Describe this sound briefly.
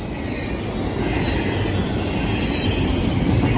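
A long double-stack intermodal freight train passing at speed.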